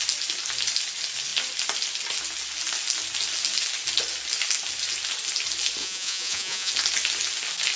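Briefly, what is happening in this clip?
Pork belly slices sizzling on a grill pan: a steady hiss dotted with the crackle of spattering fat.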